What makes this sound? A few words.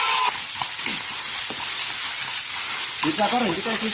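call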